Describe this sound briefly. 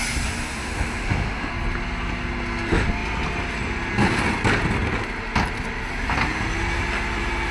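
Dennis Elite 6 bin lorry running with its diesel engine humming steadily while the Terberg bin lift works, wheelie bins knocking and clattering against the lift.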